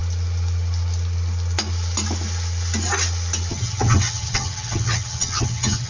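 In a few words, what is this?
frying pan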